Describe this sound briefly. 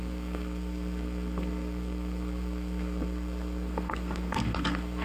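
Steady electrical mains hum in the sound system.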